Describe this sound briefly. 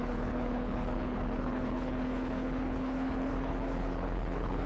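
Race car's engine heard from inside the stripped, caged cabin on track.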